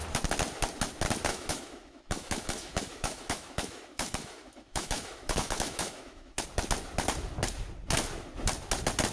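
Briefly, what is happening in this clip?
Rifle fire from a line of shooters firing AR-15 and AK-pattern rifles at the same time: many sharp shots, overlapping and irregular, with a few brief lulls.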